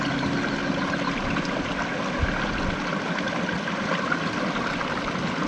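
Mountain stream water flowing, a steady even rush.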